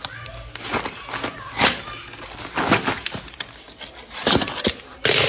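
Corrugated cardboard box handled and opened by hand: scrapes, rubs and light knocks of the cardboard, with a louder rasping tear about five seconds in as the taped flaps are pulled open.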